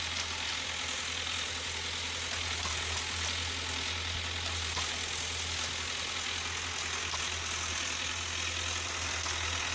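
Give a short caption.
Tractor engine running steadily as it drives a PTO-powered Calderoni FPS55 in-row rotary cutter tilling soil around fruit-tree trunks, a constant low hum with scattered sharp clicks throughout.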